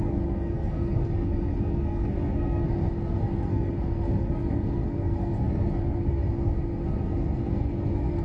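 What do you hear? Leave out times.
Airbus A340-600's Rolls-Royce Trent 500 turbofans at climb power, heard in the cabin from a window seat over the wing during liftoff and initial climb. The engine noise is loud and steady, with a constant hum.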